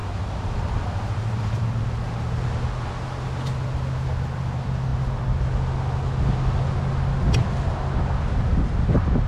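A motor vehicle's engine hum, steady and rising slightly in pitch, stopping about seven and a half seconds in, over wind on the microphone. A few knocks and rustles come near the end.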